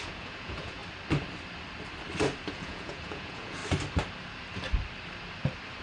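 A cardboard trading-card box, a 2016 Panini Black Gold football hobby box, being handled and its lid lifted off: scattered knocks and taps of the box and lid against the table, the loudest about two seconds in.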